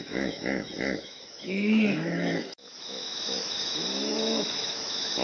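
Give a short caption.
Hippopotamus calling.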